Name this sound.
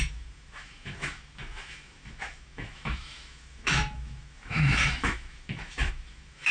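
gym equipment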